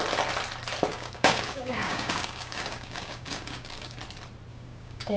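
Plastic dog-treat packaging crinkling and crackling as it is handled and opened, with a sharp, loud crackle about one and a half seconds in, dying away over the last second or so.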